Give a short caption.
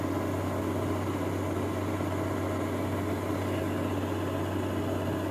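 Sperry-New Holland 8070 combine harvester running steadily with a deep, even hum while its unloading auger pours threshed wheat grain.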